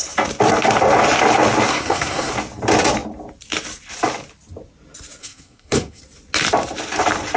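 Blocks of gym chalk crushed and crumbled by hand over a wire rack: dense crunching for a few seconds, then scattered crumbles with chunks clinking onto the metal wires. After a short lull comes one sharp click, then another crunch near the end.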